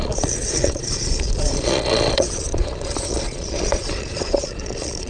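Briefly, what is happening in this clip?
Small Shimano spinning reel being cranked to retrieve line, its gears turning, with scattered sharp clicks.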